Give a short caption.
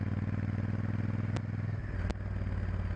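Honda Varadero XL1000's V-twin engine running on the road, its pitch rising and falling several times with throttle and gear changes.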